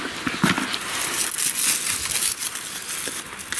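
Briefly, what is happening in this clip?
Dry grass, stems and twigs rustling and crackling as hands push through the undergrowth to pick butter mushrooms, with irregular short snaps and clicks throughout.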